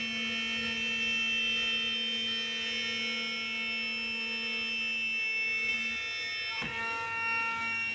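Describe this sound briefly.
4-axis CNC router spindle running with a steady high-pitched whine as its bit cuts a curved wooden chair back.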